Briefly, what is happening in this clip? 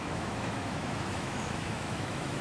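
Loaded heavy diesel trucks straining up a steep, winding grade, engines running hard, with road and traffic noise.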